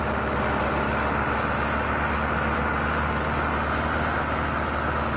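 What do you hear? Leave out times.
Romanian tractor engines running steadily under heavy load as two tractors pull against each other on a chain, the tyres churning the soil.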